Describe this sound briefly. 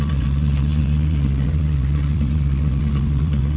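Tractor engine running at a steady speed, a low even drone that holds the same pitch and loudness throughout.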